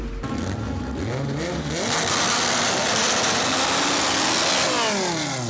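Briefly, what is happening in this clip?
All-motor Honda drag car's four-cylinder engine running steadily, its pitch stepping up and down now and then. After a sudden cut it revs up and back down, with a loud hiss of spinning tyres during a burnout.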